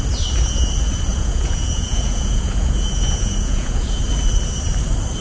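Insects droning steadily in a tropical forest, several high held tones that run on without a break. About half a second in comes one short falling whistle, over a constant low rumble.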